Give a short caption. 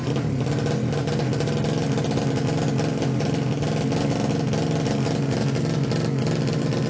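Four-stroke underbone drag-bike engine of up to 200cc.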